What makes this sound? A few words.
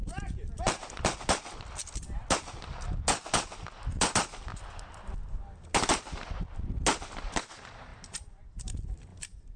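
pistol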